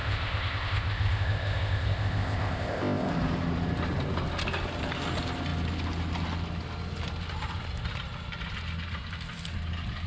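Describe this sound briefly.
Challenger MT635B tractor's Sisu 7.4-litre six-cylinder diesel running steadily as it pulls a nitrogen applicator.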